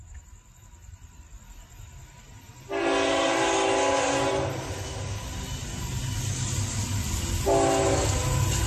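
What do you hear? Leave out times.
A CSX freight train's locomotive horn sounds several chords as the train approaches.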